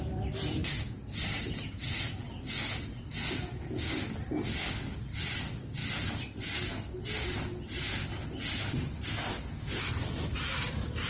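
Broom sweeping a dirt yard in brisk, even strokes, about two scratchy swishes a second.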